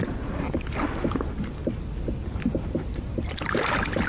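Small clicks and knocks of fishing line and a plastic-bottle pike rig being handled in an inflatable boat, then a burst of splashing near the end as a hooked pike is grabbed by hand from the water among lily pads.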